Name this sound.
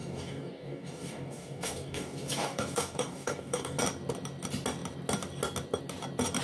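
kitchen utensils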